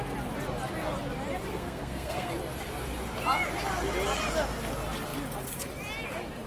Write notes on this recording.
Walking from Horse Guards Road across Horse Guards Parade, through Horse Guards (the archway) and onto Whitehall, then standing between two mounted cavalry troopers of The Queen's Life Guard. Recorded on a Zoom H2n.